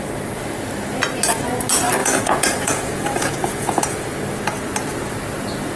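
A utensil clinking and tapping against a plate as bean sprouts are piled onto fried tofu: a quick run of sharp clinks about a second in, then a few lighter taps.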